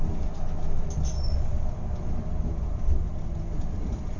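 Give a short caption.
Volvo B11R coach's rear-mounted diesel engine and road noise heard from inside the driver's cabin at highway speed.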